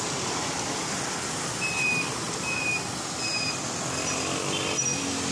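Busy street traffic: a steady noise of passing cars, motorbikes and rickshaws, with a few short high tones repeating in the middle and a low engine drone growing louder near the end.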